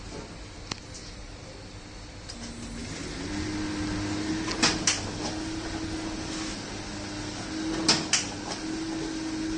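Sakurai SC-72A cylinder screen printing machine running: a steady motor hum with a held tone comes up about two and a half seconds in, and from about four and a half seconds in pairs of sharp mechanical clacks come roughly every three seconds as the press cycles.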